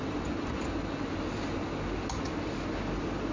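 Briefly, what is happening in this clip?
A few sparse clicks at a computer's keyboard and mouse.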